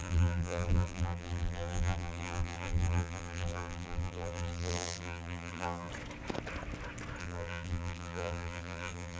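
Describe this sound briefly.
Dogs whimpering and panting.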